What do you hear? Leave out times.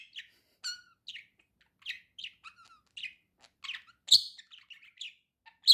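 Male budgerigar warbling.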